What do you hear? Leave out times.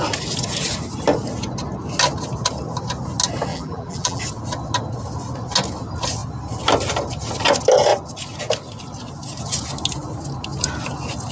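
Hand tools and metal parts being handled while working on a car engine: irregular clicks and light knocks.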